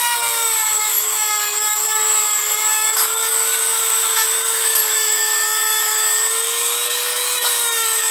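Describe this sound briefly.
Small high-speed rotary tool spinning a little wire wheel brush inside the bearing bores of a steel U-joint yoke, scouring rust out of the snap ring grooves. A steady high whine whose pitch sags and recovers as the brush bears on the metal.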